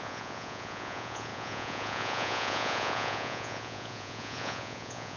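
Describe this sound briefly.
Gentle surf on a calm sea.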